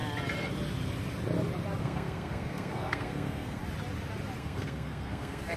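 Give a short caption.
An engine running steadily with a low hum, under scattered voices talking.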